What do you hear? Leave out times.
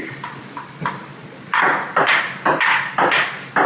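Ping pong ball clicking against paddles and a dining table top.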